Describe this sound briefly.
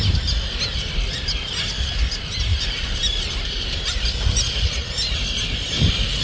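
A colony of terns calling constantly in alarm over their nesting area: many harsh, overlapping calls with no break, warning an intruder away from the nests. A low rumble runs beneath them.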